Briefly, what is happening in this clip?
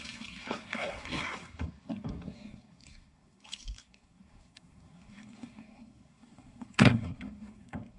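Water sloshing and splashing around a kayak while a caught fish is handled, with knocks against the hull.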